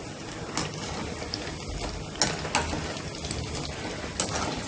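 Pakoras deep-frying in hot oil with a steady sizzle. A metal wire skimmer clicks against the pan several times as the fritters are turned.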